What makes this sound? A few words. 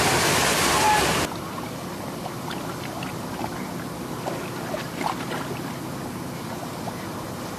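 boat engine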